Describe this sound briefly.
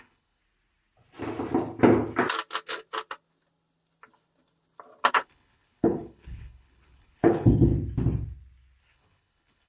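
Small metal engine parts and hand tools clicking as they are picked up and set down on a workbench.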